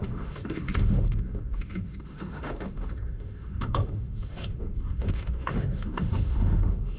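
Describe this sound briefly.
A plastic 7-pin trailer-wiring plug and socket being handled and fitted together by hand, greased contacts freshly cleaned: irregular clicks, knocks and rubbing, over a low rumble.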